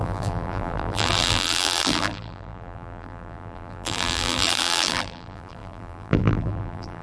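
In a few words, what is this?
power drill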